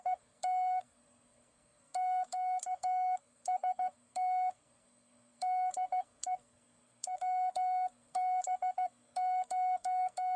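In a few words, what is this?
Morse code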